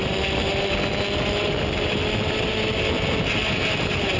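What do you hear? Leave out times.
Vintage open-wheel race car's engine, heard onboard, running at full throttle.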